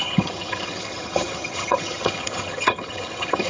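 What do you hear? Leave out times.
Kitchen knife chopping squash on a wooden chopping board.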